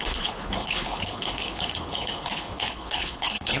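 Wooden chopsticks stirring natto in a bowl: irregular light clicks and taps of the chopsticks against the bowl as the sticky fermented soybeans are mixed with their sauce.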